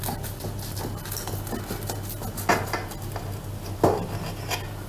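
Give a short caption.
Kitchen knife cutting through a soft baked bread ring in a metal baking pan, with irregular scraping strokes and the blade now and then clicking and knocking against the pan, over a steady low hum.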